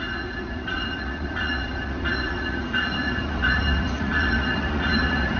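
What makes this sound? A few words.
train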